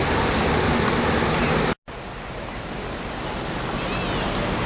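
Creek water rushing steadily through rapids. About two seconds in it cuts out for an instant, then returns a little quieter and slowly grows louder, with a faint high chirp near the end.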